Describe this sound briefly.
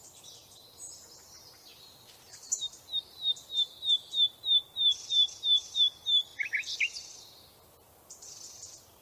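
Songbirds singing.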